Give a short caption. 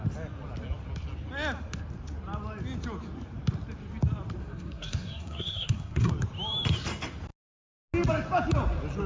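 Footballs being kicked during a shooting drill: sharp, irregular thuds of boot on ball, with shouting voices across the pitch.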